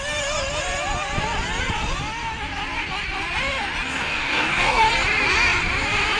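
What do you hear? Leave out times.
Several radio-controlled racing buggies running together, their small motors whining and rising and falling in pitch as they accelerate and slow for corners.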